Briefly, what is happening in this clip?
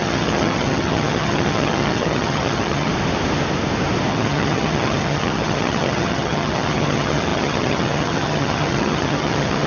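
A river's whitewater rushing and churning between large boulders as it pours into a narrow rock cleft and goes underground: a loud, steady rushing noise.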